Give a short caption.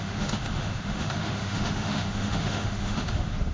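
Tractor engine running steadily while driving a Claas Markant 55 small square baler at work, its plunger and pickup clattering with many short knocks as hay is packed into bales.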